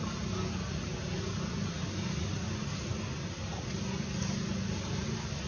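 Steady low rumble with an even hiss over it, without distinct events.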